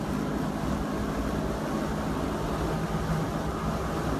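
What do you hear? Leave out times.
2013 Scion FR-S's 2.0-litre flat-four, fitted with an unequal-length header and a TRD exhaust, running near the redline at full throttle, heard inside the cabin.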